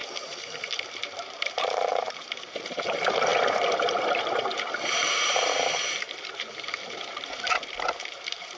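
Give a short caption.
Underwater water noise with continual bubbling and fine crackle.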